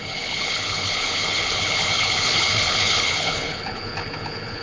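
Vibrating microtome tissue slicer's drive running the blade carriage back between cuts: a steady hissing whine that swells in, holds for about three seconds, then drops away.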